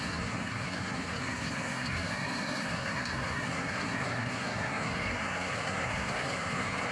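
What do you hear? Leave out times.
Kioti compact tractor's diesel engine running steadily under load, heard close up, as it mows tall grass with a rear rotary cutter.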